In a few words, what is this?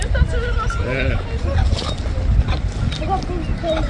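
sheep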